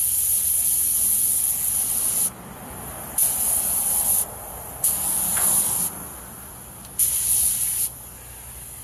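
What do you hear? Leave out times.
Gravity-feed air spray gun spraying a light tack coat of acrylic enamel.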